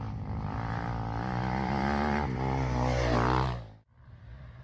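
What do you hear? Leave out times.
Off-road dirt bike engine running as the motorcycle descends a steep trail, its note rising and falling with the throttle.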